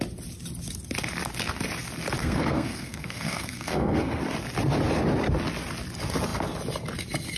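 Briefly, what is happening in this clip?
Chalk crunching and crumbling, with irregular crackling and several sharp cracks as pieces break.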